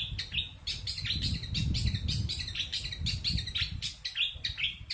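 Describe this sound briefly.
Long-tailed shrike singing at full speed.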